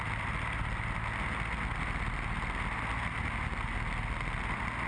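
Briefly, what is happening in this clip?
Briggs & Stratton Animal single-cylinder four-stroke kart engine running steadily at racing speed, with wind rushing over the onboard microphone. The engine note shifts only slightly through the lap.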